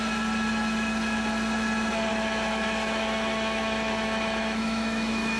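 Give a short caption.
Bravoprodigy BE2015 desktop CNC engraver cutting a rubber stamp sheet.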